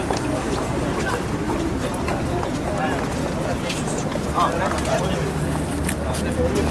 Symphony of a winter to come, Istanbul, Eminönü
The last ferryboat of the day has vehicled the passengers from work back up the bosphorus, leaving the pontoon alone, floating on black water. the wind is harsh and cold, the winter is near, and so the pontoon sings...
18 October 2010